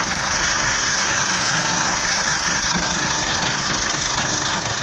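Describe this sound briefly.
Air-cooled 16-litre Deutz V12 diesel engine fitted in a tractor, running steadily and loudly through tall open exhaust stacks.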